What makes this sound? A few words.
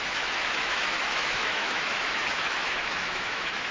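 crowd applause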